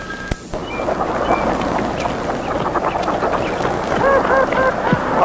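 Waterfowl, geese and ducks, honking and quacking in a busy flock, the calls growing louder toward the end. A steady high two-note tone cuts off with a click about half a second in.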